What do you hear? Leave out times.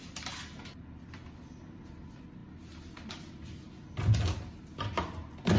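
Handling noises from doing laundry: a plastic bag of washing powder rustling and crinkling, with several clicks and knocks.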